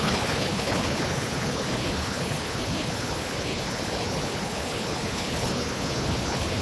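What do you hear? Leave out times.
Sea waves breaking and washing over rocks and a pebble shore: a continuous surf noise.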